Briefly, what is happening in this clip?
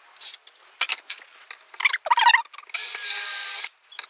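Cordless drill boring pilot holes into an MDF panel.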